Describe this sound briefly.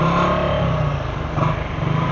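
Honda CG Fan 125's single-cylinder engine idling with an even, fast pulse while the motorcycle stands still.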